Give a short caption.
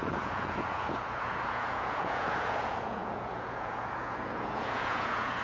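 Road traffic: passing vehicles swell and fade over a steady low hum.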